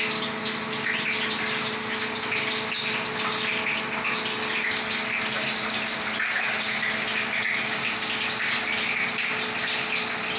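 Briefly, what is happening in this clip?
Food sizzling in hot oil in a pan on a gas burner: a steady hiss with scattered crackles. A steady low hum runs underneath.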